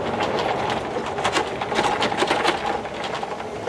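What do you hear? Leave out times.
Bicycle rolling over a brick sidewalk: a steady rattle and hum from the tyres and bike parts.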